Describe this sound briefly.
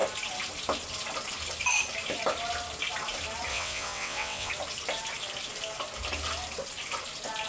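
Catfish pieces frying in hot oil in a pan.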